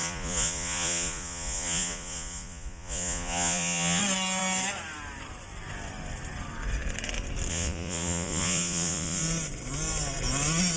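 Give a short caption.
Small two-stroke 50cc youth motocross bikes racing, their engines revving up and down over and over as the riders work the throttle through jumps and corners. The pitch keeps rising and falling, with a couple of brief dips.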